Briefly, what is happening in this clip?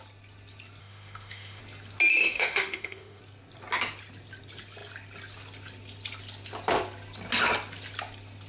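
Hand-washing dishes at a stainless-steel sink: glass tumblers and ceramic bowls clink and knock against each other and the sink at irregular moments, some clinks briefly ringing, over a kitchen tap running steadily. A steady low hum runs underneath.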